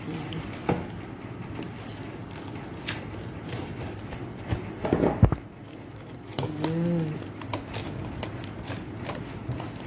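Plastic cling wrap crinkling and crackling as it is pulled out and stretched over a metal mixing bowl, with a louder knock about five seconds in.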